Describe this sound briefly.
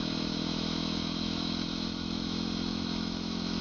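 Honda CRF250X enduro bike's single-cylinder four-stroke engine running under way on a gravel track, heard from on the bike.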